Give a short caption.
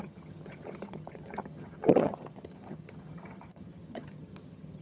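Close-miked eating sounds: soft, wet chewing and mouth noises, with scattered small clicks.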